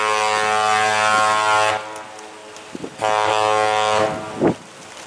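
Lake freighter's deep air horn sounding two blasts, a long one of about two seconds and then, after a pause of a little over a second, a shorter one of about a second.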